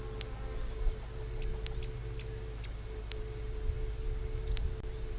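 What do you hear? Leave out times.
Outdoor livecam ambience.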